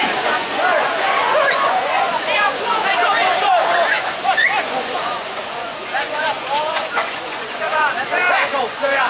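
Spectators' voices calling out and talking over one another, with no clear words. They are loudest in the first half, die down past the middle and pick up again near the end.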